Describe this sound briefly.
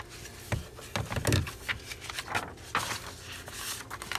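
A hand-squeezed lever paper tool snapping shut on kraft paper.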